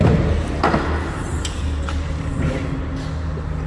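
Trunk lid of a 2011 Dodge Challenger being unlatched and opened: a sharp latch click just after the start, then a second, softer click about a second in, over a steady low background hum.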